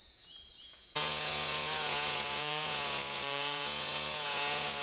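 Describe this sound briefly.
Rainforest insects trilling steadily in high pulsing tones, with occasional short chirps.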